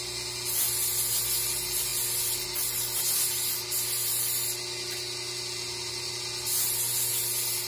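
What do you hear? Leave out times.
Wood lathe running with a steady hum as it spins a wooden goblet. Sandpaper held against the turning wood hisses in several bursts.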